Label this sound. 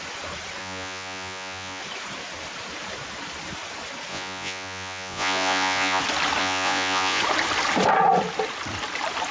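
stream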